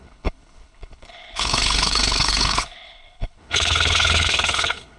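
Airsoft electric rifle (M4-style AEG) firing two full-auto bursts, each a little over a second long, with a short pause between them.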